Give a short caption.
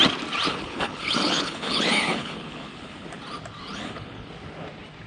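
Radio-controlled truck driving over dirt.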